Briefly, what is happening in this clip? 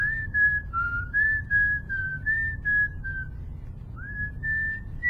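Someone whistling a tune in short held notes with little slides between them, over a low steady hum.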